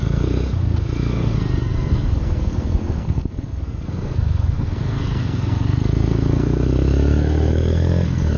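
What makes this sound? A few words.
motorcycle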